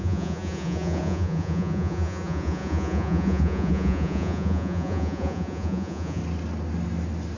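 Black-and-white domestic cat purring steadily while being stroked: a low rumble that swells and eases in roughly one-second cycles, loudest about three seconds in.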